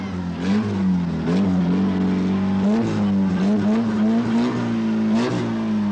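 Car engine revving up and down over and over as the stunt car is driven, its pitch falling and climbing again about once a second.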